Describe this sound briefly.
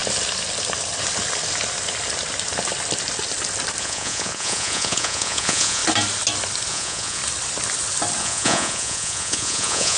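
Raw chicken pieces sizzling steadily as they go into hot oil in a steel kadai. A steel spoon gives a few clinks and scrapes against the bowl and pan as the meat is pushed in and stirred.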